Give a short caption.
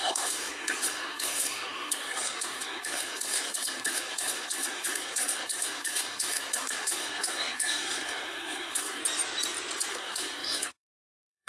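Small wooden-handled, metal-bladed digging tool chopping into dry, stony soil.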